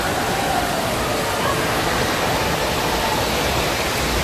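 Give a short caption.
A hotel room door's metal lever handle and latch clicking and knocking a couple of times.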